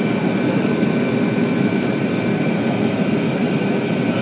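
Boeing 737 jet engines running steadily, heard inside the cabin over the wing: a low rumble with a steady high whine.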